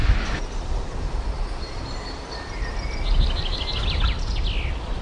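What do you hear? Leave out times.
Small birds chirping over a steady low rumble.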